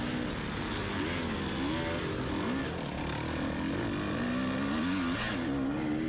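Several dirt bike engines racing at once, their pitch rising and falling as they rev, shift and back off, overlapping one another over a constant rumble.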